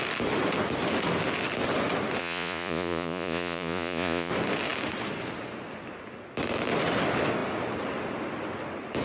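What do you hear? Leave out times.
Fireworks going off in rapid succession.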